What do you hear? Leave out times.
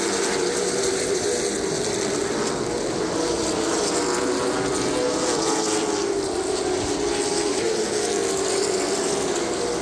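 A field of late model stock cars' V8 engines running hard around the oval.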